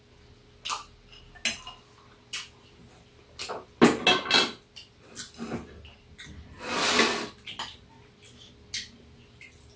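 Metal chopsticks and a stainless-steel bowl clinking and clattering on a metal tray, in scattered knocks that are busiest about four seconds in. A brief crinkle of aluminium foil comes about seven seconds in, as food is picked out of it.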